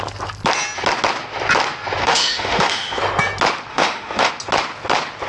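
Glock 17 Gen 5 9mm pistol firing rapid strings of shots, about two to three a second, after a short break near the start.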